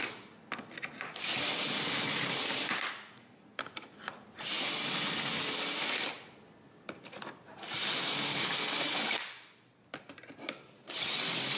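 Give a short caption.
Cordless drill boring a row of holes into a wooden panel through a drilling jig.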